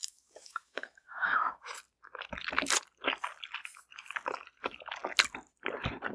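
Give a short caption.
Close-miked biting and chewing of a whole steamed Korean zucchini (aehobak).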